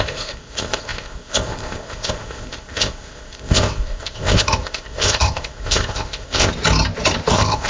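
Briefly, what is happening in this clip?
Irregular rapid clicking and rattling, like a small mechanism or loose objects knocking.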